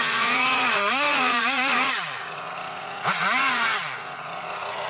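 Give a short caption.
Chainsaw cutting into a log, its engine pitch wavering as it bites.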